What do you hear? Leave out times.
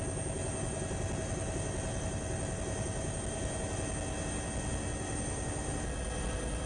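Aircraft noise heard from inside the cabin: a steady engine rumble with several steady whining tones above it.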